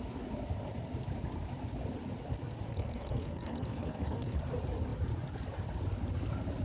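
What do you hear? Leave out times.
Crickets chirping at night: a steady, high-pitched trill that pulses rapidly and evenly without a break.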